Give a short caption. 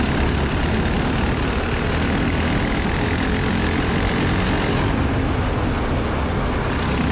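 Briggs & Stratton four-stroke single-cylinder racing kart engines at full race pace, heard onboard. The engine note rises and falls through the corners, and the engines of other karts run close by.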